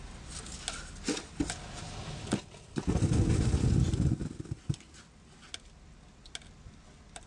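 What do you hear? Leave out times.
Snow shovel scraping and knocking on a paved walk in repeated short strokes.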